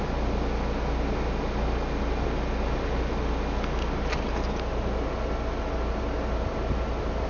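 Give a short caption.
Outdoor heat pump units running, the nearest a Fujitsu Halcyon DC inverter mini-split condenser: a steady fan rush over a low rumble.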